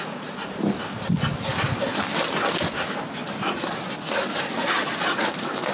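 Dogs panting as they run and bound through deep snow, in a run of irregular breathy bursts. Two short low thumps come about a second in.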